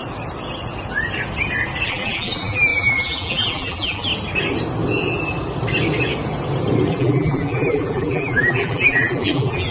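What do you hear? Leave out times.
Songbirds chirping and singing: a busy, continuous mix of varied whistles, trills and short calls from several birds at once.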